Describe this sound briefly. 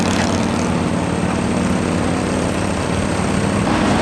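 Diesel engines of road-paving machines, a Cat 420E IT backhoe loader and an asphalt paver, running steadily.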